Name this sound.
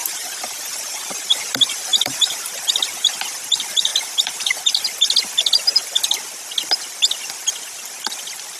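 rain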